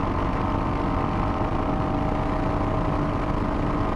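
Royal Enfield Hunter 350's single-cylinder engine running at steady high revs at close to 100 km/h, its pitch holding level, under a constant rush of wind and road noise.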